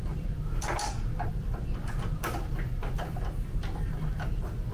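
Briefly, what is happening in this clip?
Hand-held T20 Torx screwdriver turning a screw into the plastic rear cover of an HP DesignJet T120 plotter: irregular small clicks and ticks as the bit turns and is reset in the screw head, over a steady low hum.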